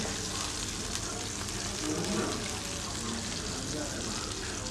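An egg frying on a flat iron griddle (tawa) over a gas burner, sizzling steadily.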